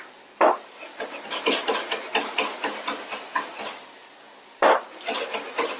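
Chef's knife chopping fresh oregano on a cutting board: quick, even blade strikes about four a second, with a louder knock of the blade on the board about half a second in and another near five seconds, after a short pause.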